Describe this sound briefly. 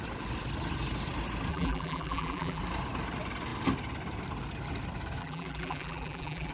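Mahindra farm tractor's diesel engine running as it drives a loaded trolley across a dirt yard, with a couple of sharp knocks.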